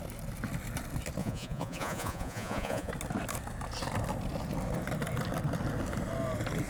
Tempelhof, Berlin, Deutschland - skater area
Skater's area on the former Tempelhof airport
(Sony PCM D50, DPA4060)